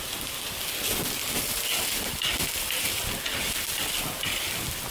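Chicken pakoda sizzling in hot oil in a clay pot as it is stirred with a wooden spatula, which scrapes and taps against the pot a few times.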